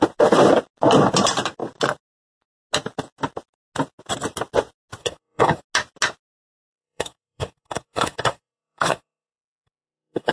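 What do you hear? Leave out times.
Handling noise: scattered light clicks and knocks.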